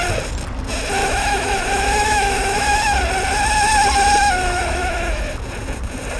All. Jules Guesde, Toulouse, France - Turbine qui couine
Quand ça coince, ça couine. Voici le son d'une turbine de fontaine obstruer par des feuilles. Un son cocasse !
Enregistré avec:
Neumann KM184 ORTF
ZoomF6
France métropolitaine, France, 5 September 2022, 10:33